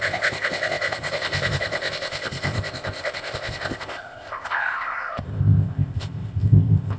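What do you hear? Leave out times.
Hand saw cutting through a thin bamboo strip held in a bench vise.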